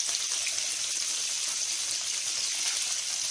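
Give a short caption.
Köfte patties sizzling steadily in a frying pan in the fat rendered from their own mince.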